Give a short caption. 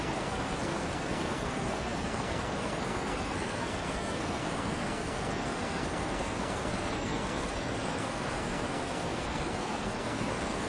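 Steady rain falling on a pond: an even, unbroken hiss in which no single drops stand out.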